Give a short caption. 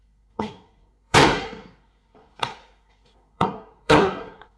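Leatherworking hand tools on a bench: a string of sharp, loud knocks from tools and a steel ruler being handled, with quieter scraping between them as a utility knife cuts leather along the ruler. A steady low hum runs underneath.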